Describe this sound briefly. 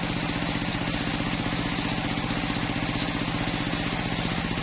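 Homemade circular sawmill running steadily, its motor drone joined by the large blade ripping lengthwise through a log.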